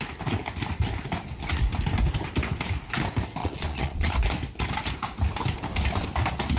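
Hooves of a saddle horse and pack animals clopping on a rocky trail as a pack string walks by, many uneven strikes overlapping.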